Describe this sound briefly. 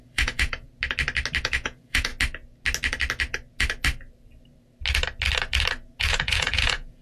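Typing on an XVX M68 mechanical keyboard with a walnut wooden case, Medium Purple switches and MOA-profile dye-sub PBT keycaps.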